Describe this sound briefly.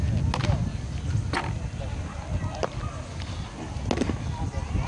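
Baseballs popping into a catcher's mitt.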